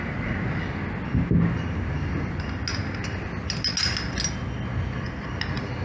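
Kitchenware clinking: a dull thump about one and a half seconds in, then a few sharp clinks in a quick cluster around the middle, over a faint steady hiss.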